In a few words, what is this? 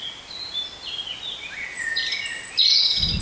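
songbird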